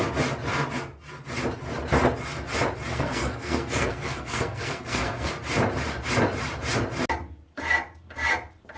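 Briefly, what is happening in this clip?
Hand saw cutting through a wooden knife-handle block held in a vise.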